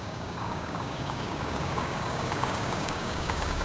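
A car's engine running as the car rolls in, its low rumble growing louder near the end.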